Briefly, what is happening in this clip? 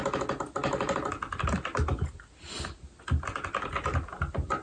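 Typing on a mechanical computer keyboard.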